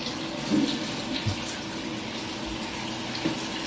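Steady, even hissing like running or sizzling water, with scattered small crackles.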